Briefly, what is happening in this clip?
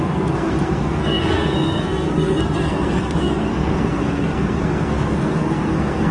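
A steady low engine drone, with a few sharp clicks and taps over it.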